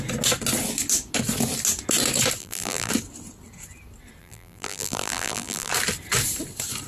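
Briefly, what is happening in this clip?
Newspaper being folded and creased by hand: irregular crinkling and rustling of paper as fingers press along the folds.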